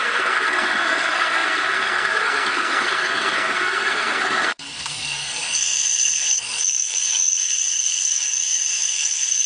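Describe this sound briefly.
Milling machine spindle running as the tool cuts a hole in a metal plate, bored slightly undersize for a shrink fit. The sound comes in several edited stretches.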